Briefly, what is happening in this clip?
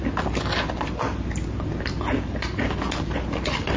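Close-miked chewing of a latte-dipped coconut crunch cookie: faint, irregular crunchy clicks as the bits of dried coconut are chewed, a few sharper crunches among them.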